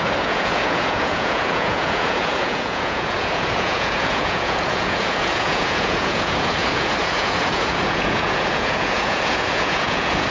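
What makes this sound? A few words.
wind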